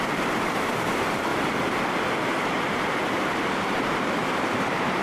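Steady hiss of distant surf with some wind, an even wash with no single waves standing out.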